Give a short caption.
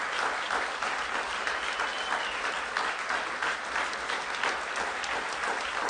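Audience applauding steadily.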